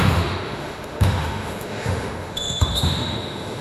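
Three sharp volleyball impacts echoing in a large sports hall: one right at the start, one about a second in, and one near three seconds. Sneakers squeak briefly on the court floor just before the third impact.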